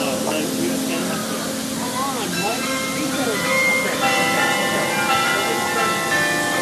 University of California, Berkeley, Berkeley, CA - Campanille chimes
Noone Berkeley time.
Berkeley, CA, USA, 7 August, 12:00